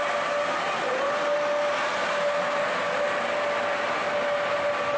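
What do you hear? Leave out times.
Electric locomotive moving past at close range and gathering speed.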